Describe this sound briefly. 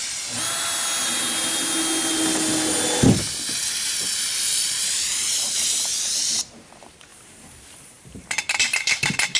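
Aerosol spray paint can spraying in a long, steady hiss, at times with a whistling tone from the nozzle.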